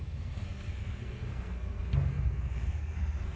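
A low, steady rumbling drone with a faint hum in it.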